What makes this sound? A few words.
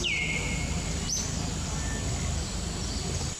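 bird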